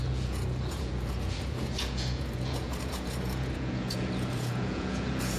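Wire straightening and cutting machine running with a steady electric hum, with sharp metallic clicks about one and a half seconds in and again about three and a half seconds in, among fainter ticks.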